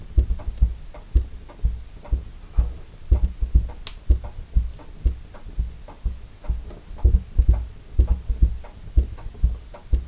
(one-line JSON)
{"title": "Croft House Museum, Boddam, Dunrossness, Shetland Islands, UK - Rocking an old wooden crib in front of a peat fire", "date": "2013-08-01 11:00:00", "description": "Listening to oral histories from Shetland I was struck by one woman's account of how it had been her job as a young girl to rock her siblings in the crib when they were babies, and how she had made this boring task more interesting by knitting socks at the same time. I was interested in hearing for myself the domestic sound of the rhythms of such a crib, because its rhythm would have been part of the sonic world which this knitter inhabited while she knitted. Staff at the Shetland Museum told me the best place to record the crib would be at the Croft House Museum, as this low building with lack of electricity and open peat fire would most closely resemble the type of dwelling to which the woman speaking about the past was probably referring. In The Croft House Museum I also discovered the sound of a large clock on the mantelshelf; apparently this type of clock was very fashionable in Shetland at one time.", "latitude": "59.91", "longitude": "-1.29", "altitude": "29", "timezone": "Europe/London"}